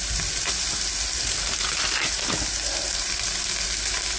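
Ground sausage sizzling in hot oil with diced onions in a stone-coated frying pan, with scattered clicks and scrapes of a utensil breaking up the meat. One louder scrape comes about one and a half seconds in.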